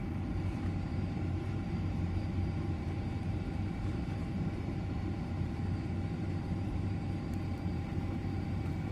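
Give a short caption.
Steady cabin noise inside a Boeing 747-400 taxiing after landing: a low rumble from the engines at idle and the rolling aircraft, with a few faint steady whining tones above it.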